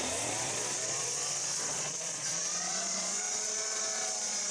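Two-stroke petrol chainsaw cutting through a board. Its engine pitch drops at the start, climbs steadily over about four seconds, then falls away near the end.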